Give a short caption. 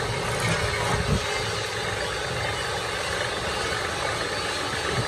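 Lathe running while a cutting tool turns the edge of a steel truck tyre rim: a steady machining noise with a few sharp clicks.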